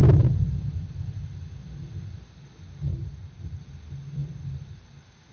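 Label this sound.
handling noise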